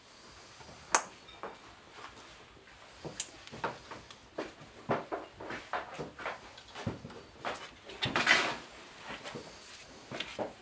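Small plastic epoxy containers being handled, opened and squeezed on a workbench: scattered clicks and taps, with a louder, longer scratchy sound about eight and a half seconds in.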